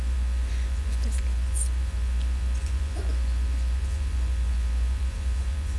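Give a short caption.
Steady low electrical mains hum from the microphone and sound-system feed, holding at one level with no speech over it.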